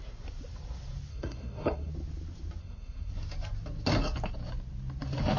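Small clicks and handling noise of a metal petrol lighter being turned over in the fingers, with one sharp knock about three and a half seconds in.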